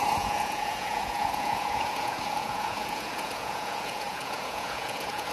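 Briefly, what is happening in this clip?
Large-scale garden-railway model train running past on its track: a train of flat wagons rolling and rattling over the rails with a steady whine.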